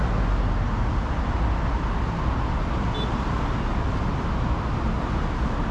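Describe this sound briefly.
Steady city street traffic noise: a continuous wash of passing cars and engines, heaviest in the low rumble, with no single vehicle standing out.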